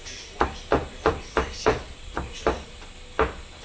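Kitchen knife chopping on a wooden cutting board: about a dozen sharp, uneven knocks, two or three a second, as ingredients are cut into small pieces.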